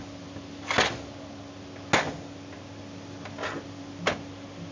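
About five sharp, short metallic knocks, irregularly spaced, from the metal oil-pump parts of a ZF tank gearbox being handled during dismantling.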